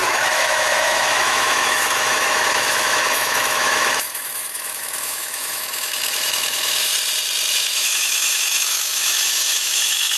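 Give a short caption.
Angle grinder with a cutoff wheel cutting through thin 25-gauge sheet steel.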